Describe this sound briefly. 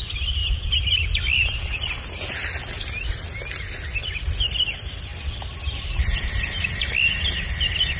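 Wind gusting on the microphone.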